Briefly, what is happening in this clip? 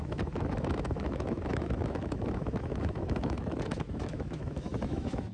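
Wind buffeting a phone's microphone while riding on a moving motorcycle, with engine and road noise underneath.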